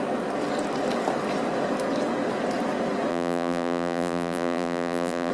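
Steady background noise of a small room, a low even hiss with a few faint scattered clicks, and no speech.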